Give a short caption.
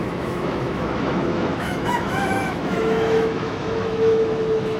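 Steady rumble of a jet airliner flying low overhead.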